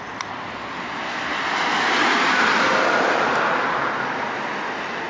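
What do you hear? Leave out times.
A car passing on the street.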